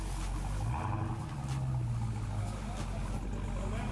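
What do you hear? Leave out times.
A Dodge Charger's V8 engine running and blipped several times, its pitch rising and falling with each rev.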